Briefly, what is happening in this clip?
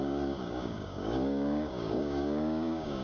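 Honda CRF150R dirt bike's single-cylinder four-stroke engine being ridden, its pitch rising and falling over and over as the throttle is worked.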